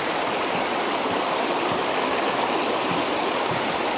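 Shallow creek running over rocks and stones, a steady rushing babble of flowing water.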